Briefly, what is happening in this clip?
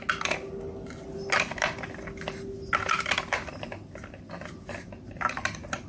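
Large plastic Mega Bloks building blocks being handled: irregular clicks and short clatters as blocks are pressed onto a toy train base and picked from a pile.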